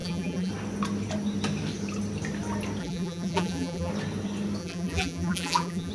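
Soft wet sloshing and scattered light clicks as a metal dal masher (ghutni) is worked through thin boiled lentils in a metal karahi, a few sharper clicks coming after the middle. A steady low hum lies underneath.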